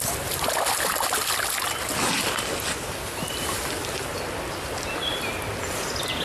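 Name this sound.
fish splashing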